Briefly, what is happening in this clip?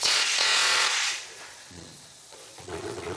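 Power tools at work on aluminium door frames.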